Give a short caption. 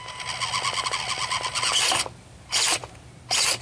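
Axial SCX24 mini rock crawler's small electric motor whining as it drives against the rock, with its tyres scrabbling and scraping on the stone.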